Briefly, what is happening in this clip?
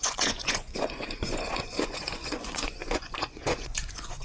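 A person chewing a big hand-fed mouthful of dal, rice and paneer, close to the microphone: many short, irregular chewing and mouth sounds.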